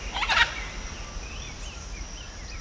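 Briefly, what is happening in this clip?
Forest bird ambience: many small birds chirp faintly over a steady high thin tone.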